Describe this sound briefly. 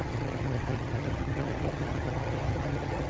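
JR Kyushu 415 series electric multiple unit running at steady speed, heard from on board: a steady traction-motor hum over the rumble of wheels on rail.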